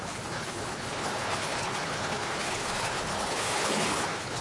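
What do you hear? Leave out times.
Heavy rain falling steadily.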